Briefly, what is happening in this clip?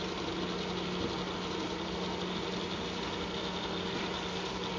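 Sharp 9×42" turret milling machine running steadily, its spindle motor and head drive giving an even hum with fixed tones.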